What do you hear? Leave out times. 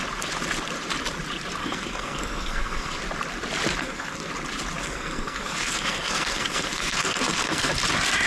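Dry firewood sticks knocking and clattering against each other as they are stacked by hand into a bundle, with dry leaves crackling underneath.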